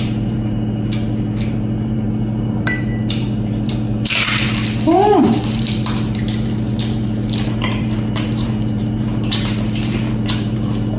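Eating sounds: crispy fried chicken skin and chicharon being bitten and chewed, with small crunchy clicks throughout and one louder crunching bite about four and a half seconds in, followed by a short 'mmm' that rises and falls. A steady low hum lies underneath.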